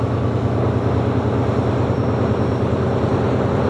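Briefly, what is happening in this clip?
Ex-NS 2400-series diesel-electric locomotives passing slowly, a steady low engine drone with a fast even throb; only one of the coupled pair has its engine running, the other is hauled dead.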